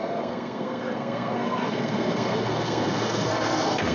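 Crowd chatter over a background noise that grows steadily louder, then a single sharp blast of a howitzer firing a blank round in a 21-gun salute at the very end.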